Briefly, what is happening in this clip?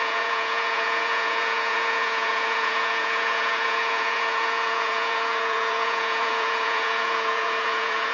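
Homemade handheld vacuum cleaner's electric motor and fan spinning up to a steady whine.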